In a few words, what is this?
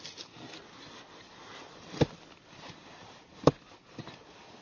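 knocking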